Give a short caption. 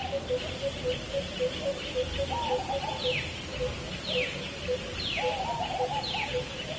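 Woodland ambience of several birds calling together.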